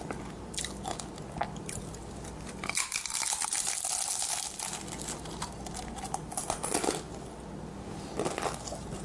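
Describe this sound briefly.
Crisp tortilla chips dipped in cheese sauce being bitten and chewed close to the microphone.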